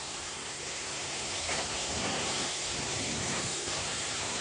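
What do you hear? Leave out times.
Carpet-cleaning extraction wand hissing steadily with suction and spray as it is drawn across the carpet.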